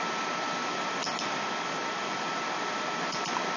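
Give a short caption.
Computer mouse clicking in quick pairs.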